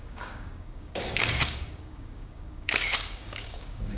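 Press photographers' still cameras firing at the posed group: shutters clicking with film advancing, in two short bursts about a second and a half apart.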